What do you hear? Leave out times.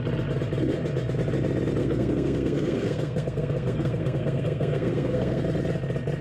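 Yamaha RD350's air-cooled two-stroke parallel-twin engine running steadily at low speed as the bike is ridden slowly, with no sharp revving.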